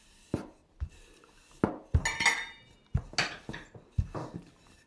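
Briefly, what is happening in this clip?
Irregular knocks, taps and clicks of hand work with a wooden rolling pin on a wooden board and a spoon on a plate, a few of them sharp and loud.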